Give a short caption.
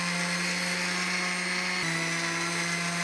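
Electric mixer grinder with a steel jar grinding Bourbon biscuits to powder.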